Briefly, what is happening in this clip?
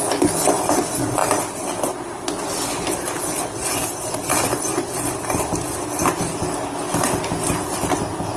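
A spoon scraping and clinking irregularly against a pan as black sesame seeds are stirred, over a steady hiss.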